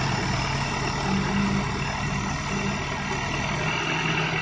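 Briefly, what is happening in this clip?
Diesel engine of an Escorts backhoe loader running steadily at an even pitch while the machine digs with its backhoe.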